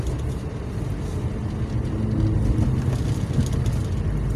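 Steady low rumble of wind and a motorcycle engine while riding along a road in traffic.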